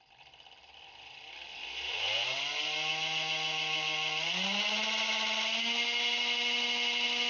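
DC motor on a PWM speed controller spinning up as the speed knob is turned: a whine that rises in pitch from about one and a half seconds in, then steps up twice more to a steady top speed, over a hiss that grows louder with it.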